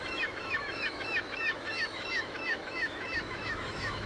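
Herring gull chicks begging for food from a parent: a fast run of short, high, falling peeps, about three or four a second, with several chicks calling over one another.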